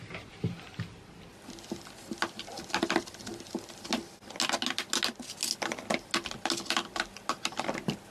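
Makeup palettes and compacts clicking and tapping against each other and a plastic drawer organiser as they are packed back in by hand. The light clicks are sparse at first, then come in quick, dense runs from about halfway through.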